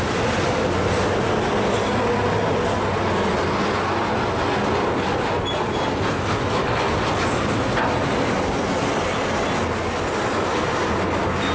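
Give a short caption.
Steady vehicle noise.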